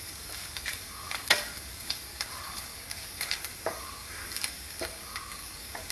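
Wooden spatula stirring grated coconut as it dry-roasts in a nonstick pan: quiet soft scrapes and swishes with scattered light clicks.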